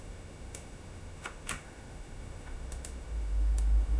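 Computer mouse clicking, about eight short, sharp clicks at irregular intervals. A faint low rumble comes in about three seconds in.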